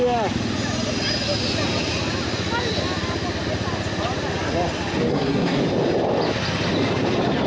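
Motorcycle ridden slowly in street traffic, its engine running with steady road and wind noise on the rider's helmet camera; a rougher rushing noise swells over the last few seconds.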